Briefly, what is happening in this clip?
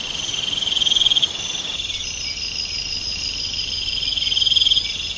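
Night-time insect chorus.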